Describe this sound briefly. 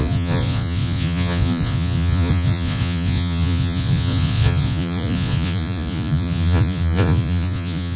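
Chopped garlic and cumin seeds sizzling steadily in hot oil in a nonstick frying pan.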